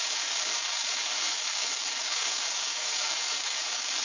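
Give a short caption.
Tesla coil throwing sparks.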